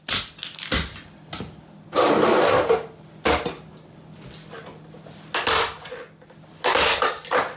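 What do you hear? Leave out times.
Steel-toe wellington boots stamping again and again on an orange plastic toy on a tile floor. The plastic cracks and crunches as it breaks, and hard fragments clatter over the tiles, in an irregular run of sharp knocks.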